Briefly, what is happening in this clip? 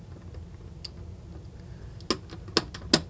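Clear acrylic case panels being fitted together by hand around a function generator kit board: light plastic ticks and taps.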